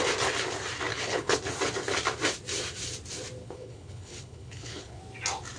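Badger shaving brush swirling wet shave-soap lather on a bearded face: faint, quick rubbing strokes, the lather overly wet from too much water left in the brush. The strokes fade out about three seconds in, leaving near silence.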